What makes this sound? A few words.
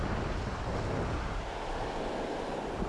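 wind and waves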